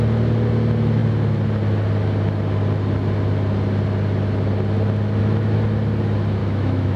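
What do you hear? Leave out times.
Cessna R172K Hawk XP's six-cylinder Continental engine and propeller droning inside the cabin on landing approach, the pitch stepping up and down several times as power is changed.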